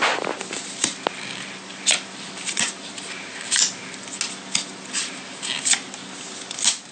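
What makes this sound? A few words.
cat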